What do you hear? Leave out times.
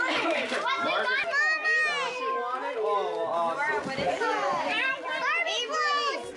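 Several children talking and exclaiming over one another in high voices.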